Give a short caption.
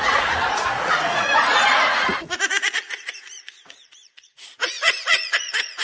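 Hearty laughing.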